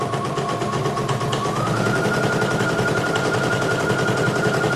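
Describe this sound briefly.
CNY E900 portable embroidery machine stitching a design: fast, even needle clatter over a motor whine that steps up and down in pitch several times as the stitching speed changes.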